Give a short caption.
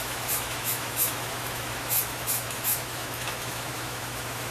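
Aerosol spray paint cans hissing.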